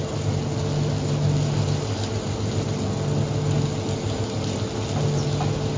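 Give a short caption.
Hot frying pan of tomato and egg slices faintly sizzling over a steady low hum.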